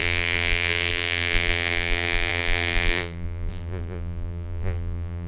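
Steady hiss of a long draw on a sub-ohm vape tank, its 0.2-ohm coil firing at 90 watts through very open airflow, lasting about three and a half seconds and cutting off sharply. A softer exhale follows.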